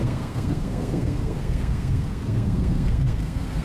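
Storm ambience: a continuous low rumble of thunder with rain, swelling briefly about three seconds in.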